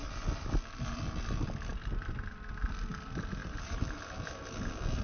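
Wind buffeting the microphone in irregular low rumbles, over the steady drone of a fishing boat under way at sea.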